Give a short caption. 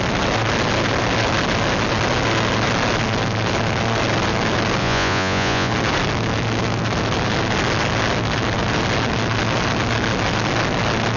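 Pulse jet engine running continuously, a very loud steady buzzing drone with a strong low pitch under the rushing noise of the exhaust.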